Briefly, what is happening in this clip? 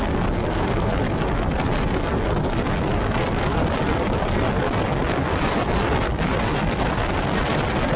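Motorcycle cruising at a steady speed: a constant rush of wind over the microphone mixed with the bike's running noise, with no changes in speed or pitch.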